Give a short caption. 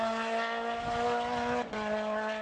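Hillclimb race car engines running at high revs, the pitch climbing under acceleration and dropping sharply at each gear change or lift off the throttle.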